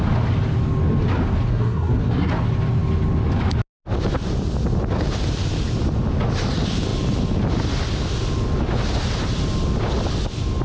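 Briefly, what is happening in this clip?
A boat's outboard motor runs steadily at cruising speed through rough water, with repeated knocks as the aluminium hull meets the waves.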